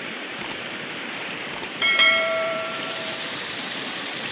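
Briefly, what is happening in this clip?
River water flowing steadily past a fishing net, a continuous rushing.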